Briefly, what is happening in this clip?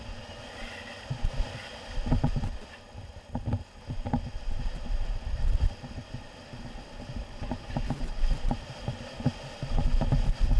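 Wind buffeting the microphone of a camera on a moving motorcycle.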